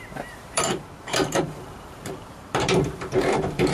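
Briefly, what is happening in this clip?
Ratcheting spanner clicking in rapid runs as bolts are tightened on a van's rear door.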